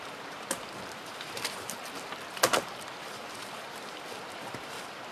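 Scattered knocks and cracks of dead wood as a pole is worked into place against a wall of stacked logs and branches, with a short cluster of louder cracks about two and a half seconds in, over a steady outdoor hiss.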